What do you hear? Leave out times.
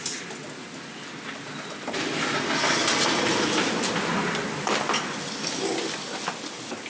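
A chalk line snapped against OSB wall sheathing.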